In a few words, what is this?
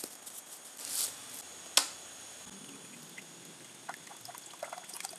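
deep frying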